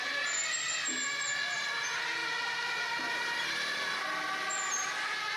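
Loud, steady horn-like tones from the horn loudspeaker on the procession's lead truck: several pitches held together, with lower notes starting and stopping.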